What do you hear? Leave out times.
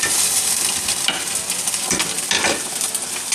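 Two eggs frying in butter in a pan, sizzling and spattering steadily, with many small clicks and pops through it.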